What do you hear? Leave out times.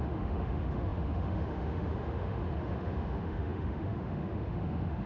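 Distant jet engine noise from an Airbus A220-300's Pratt & Whitney geared turbofans at takeoff power: a steady low rumble.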